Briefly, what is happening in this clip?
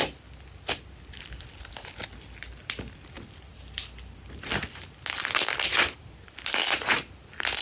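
Hands squishing, stretching and pressing glossy slime.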